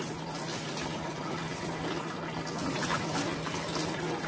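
Water poured from a plastic dipper over a bather, splashing onto a concrete floor in a steady rush, with a faint low hum underneath.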